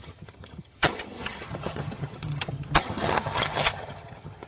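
Gun fired three times, about two seconds apart, the first and last shots the loudest.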